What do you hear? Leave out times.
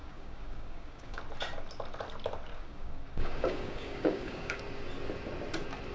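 Silicone spatula stirring and scraping liquid egg-tart custard in a stainless-steel bowl: a wet, sloshing swish in irregular strokes.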